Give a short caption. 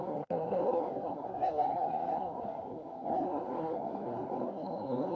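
Muffled, low-fidelity audience recording of a live concert in an arena: a loud, dense wash of band and crowd sound with wavering tones, dull as if the treble were cut off.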